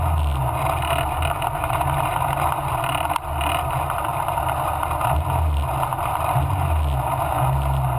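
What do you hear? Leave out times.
Mallock Mk8B racing car's engine running hard at speed, loud and steady, with rumbling low pulses that come and go.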